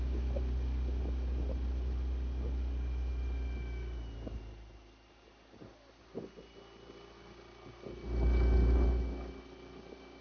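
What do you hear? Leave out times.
Outboard motor of a small motor launch running on open water, its steady whine joined by heavy wind rumble on the microphone.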